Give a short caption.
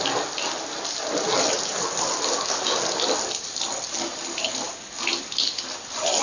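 Fairly faint water running from a garden hose, splashing onto a car and wet concrete.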